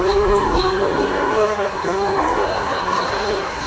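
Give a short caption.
Goats bleating: a string of long, wavering calls, one after another, at two or three different pitches. Small birds chirp faintly in the background.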